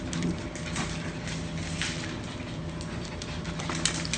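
Three-week-old puppies padding and scuffling about on quilted fabric pads, soft scattered ticks and rustles, over a steady low hum.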